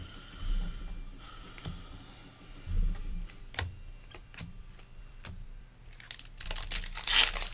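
Trading cards flicked through by hand with light clicks and rustles, then a foil Bowman baseball card pack torn open and crinkled about six seconds in, the loudest sound.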